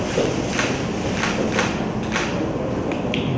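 A handful of short, sharp clicks at irregular moments over a steady room hiss.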